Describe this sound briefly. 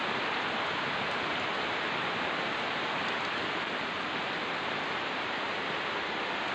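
Floodwater rushing over the ground in a steady, unbroken noise of running water.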